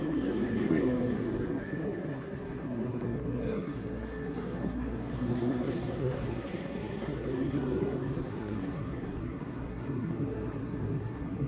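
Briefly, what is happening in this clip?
NJ Transit Comet IV passenger coaches rolling into a station close by.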